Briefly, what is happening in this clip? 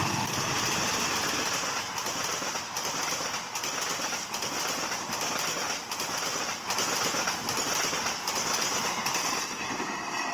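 Double-headed diesel-electric locomotives and a passenger train passing at speed.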